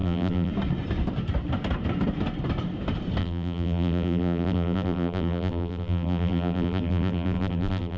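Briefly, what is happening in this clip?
Model train running past on its track: rapid clicking of the wheels over the rail joints over a steady low hum, continuous and fairly loud.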